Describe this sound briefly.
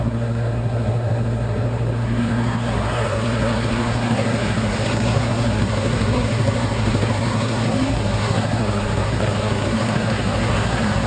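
Petrol-engine inflator fan running steadily.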